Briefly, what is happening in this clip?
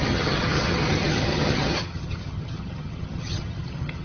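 Industrial flatbed sewing machine stitching heavy black bag fabric in two runs.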